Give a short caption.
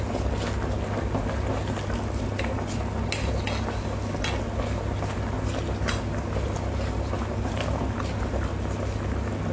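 A wooden spatula pushing pechay leaves down into a metal pot of boiling broth.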